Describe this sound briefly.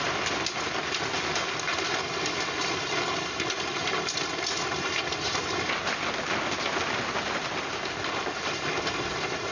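Heavy thunderstorm downpour: a steady, dense hiss of rain, with scattered ticks of drops striking nearby surfaces.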